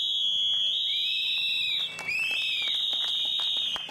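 Several whistles blown in long, loud, overlapping blasts. One high tone holds steady while others rise and fall beneath it, with a short break about two seconds in and a fresh blast near the end.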